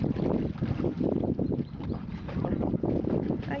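Wind buffeting the microphone in irregular low gusts at the lakeshore, with a voice starting near the end.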